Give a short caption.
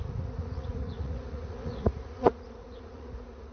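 A honeybee swarm buzzing, a steady hum as the bees crowd into a swarm box, with an irregular low rumble underneath.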